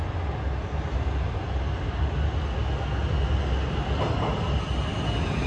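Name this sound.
subway train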